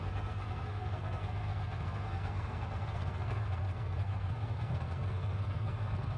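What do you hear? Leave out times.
Several snowmobile engines idling together in a steady low drone.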